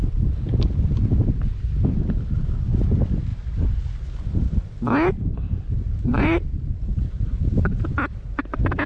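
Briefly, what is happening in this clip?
Ducks quacking.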